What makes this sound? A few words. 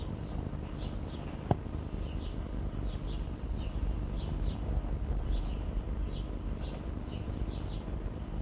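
chirping animal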